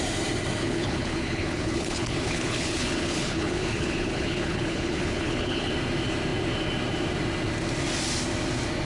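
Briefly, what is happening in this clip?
Steady low rumble and hiss of outdoor background noise.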